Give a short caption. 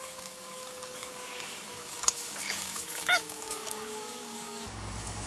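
Two-jaw gear puller turned by hand to draw the clutch pulley off an A/C compressor's snout: scattered metal clicks and clinks.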